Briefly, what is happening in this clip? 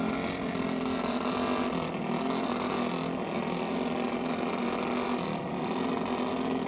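Small-block minibike engines revving and running hard in a drag race.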